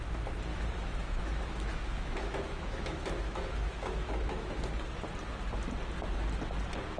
berlin, sanderstraße: vor architekturbüro - the city, the country & me: in front of an architect's office
under porch of the office
the city, the country & me: july 18, 2012
99 facet of rain
Berlin, Germany, July 2012